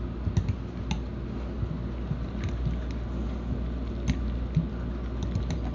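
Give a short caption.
Potato masher working ripe avocado in a glass bowl: soft squishing with irregular light clicks of the masher against the glass.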